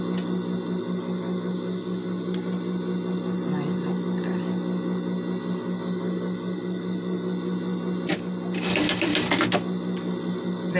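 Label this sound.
sewing machine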